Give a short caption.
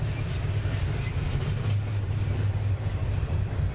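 Loaded double-stack intermodal well cars rolling past: a steady low rumble of steel wheels on the rails.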